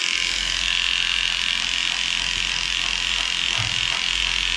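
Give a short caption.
Electric dog grooming clipper running with a steady high buzz as it shaves through a matted coat.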